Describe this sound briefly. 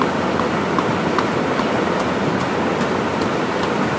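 Steady rushing noise of flowing river water.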